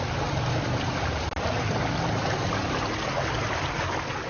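Water rushing through a concrete drainage channel: a steady hiss with a low rumble underneath, broken by a momentary dropout about one and a half seconds in.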